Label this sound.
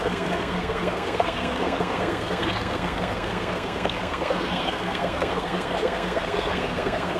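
noise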